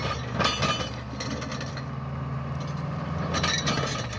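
Case crawler dozer's diesel engine running steadily under load as its rear ripper tooth tears through solid rock, with bursts of rock cracking and clattering, once about half a second in and again about three and a half seconds in.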